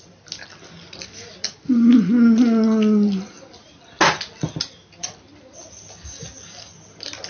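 Close-up eating sounds of people eating steamed momos: small wet mouth clicks and lip smacks, with a drawn-out voiced 'mmm'-like sound falling in pitch about one and a half seconds in. About halfway there is one sharp smack, the loudest sound, and later a brief hissing breath or slurp.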